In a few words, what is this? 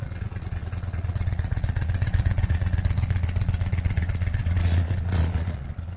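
motorcycle engine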